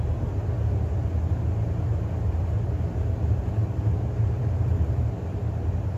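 City bus driving along a street, heard from inside the cabin: a steady low drone of engine and road noise.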